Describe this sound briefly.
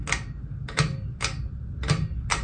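Pull-chain switches on a Harbor Breeze Springfield ceiling fan clicking as the chains are pulled, switching the light kit off and the fan motor on: about ten sharp clicks, several in quick pairs.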